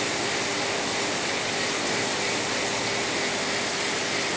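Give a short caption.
Steady rushing water noise with a faint, even hum, from an aquarium's filtration and aeration running.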